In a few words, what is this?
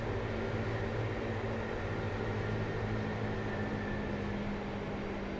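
scooter engine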